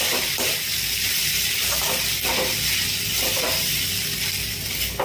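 Washed little millet poha sizzling in hot oil with vegetables in a metal kadai, while a perforated spatula stirs it in, scraping and knocking against the pan about half a dozen times.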